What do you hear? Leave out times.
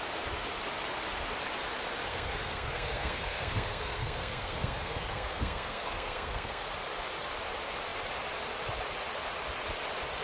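Steady rushing hiss, even and unbroken, with low gusts of wind buffeting the microphone now and then.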